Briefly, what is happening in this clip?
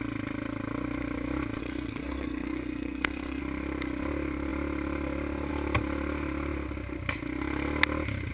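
ATV engine running hard as it is ridden along a rough trail, the pitch dropping and picking up again several times as the throttle is eased and opened or gears change. Sharp knocks and rattles from the machine going over bumps.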